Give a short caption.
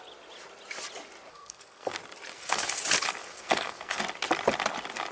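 A large carp thrashing in a landing net.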